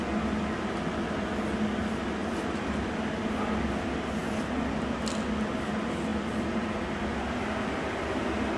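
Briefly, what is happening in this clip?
Steady drone of a running machine with a low hum, at an even level, with faint scattered ticks over it.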